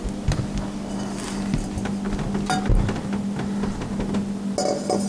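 Clinks and knocks of a stainless steel 90-degree intake pipe being handled and pushed onto the turbo inlet, with one sharper knock about three seconds in and a few quick clicks near the end, over a steady low hum.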